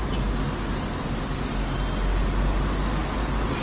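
Steady low road and engine rumble inside the cabin of a moving taxi, heard from within the car while it drives in traffic.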